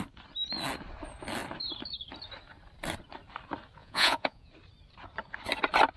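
Canvas pouch being rustled and handled as kit is pulled out of it: a series of short scuffs and rustles, the loudest about three and a half seconds in. Birds chirp faintly in the background.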